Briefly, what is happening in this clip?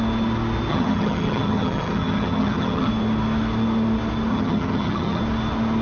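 Supercharged mini jet boat engine running steadily at speed, with a high whine over the engine note.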